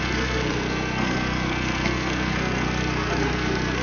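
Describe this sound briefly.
An engine running steadily: a constant low hum with a hiss over it.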